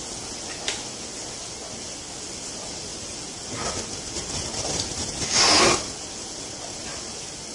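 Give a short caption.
An aluminium XS energy drink can being handled, with a few scattered clicks and knocks.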